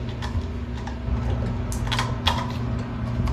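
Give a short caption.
A dog crunching and chewing pieces of raw celery picked up off a hard floor: irregular crisp crunches scattered throughout.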